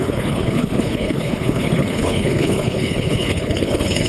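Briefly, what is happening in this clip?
Go-kart engine running close to the microphone, its pitch rising and falling a little as the throttle changes.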